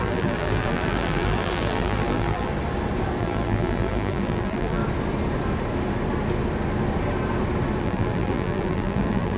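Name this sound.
bus engine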